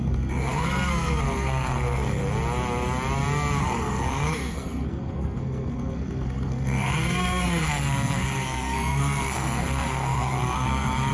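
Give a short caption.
Chainsaw revving in four long spells as it cuts palm fronds, its pitch sagging and rising under the load.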